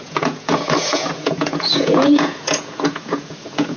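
Small irregular clicks and taps of a plastic crochet hook against the plastic pegs of a rubber-band loom as loom bands are hooked over them, the sharpest click about halfway through. A short murmur of a voice comes just before it.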